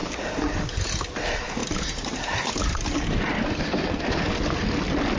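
Mountain bike ridden over a rocky, rooty dirt trail: tyres rolling and crunching over the ground while the frame and drivetrain rattle, with frequent short clicks and knocks.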